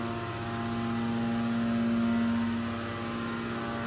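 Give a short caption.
Steady hum of a hydraulic metal baler line running.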